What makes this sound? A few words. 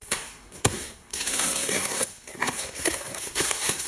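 plastic wrap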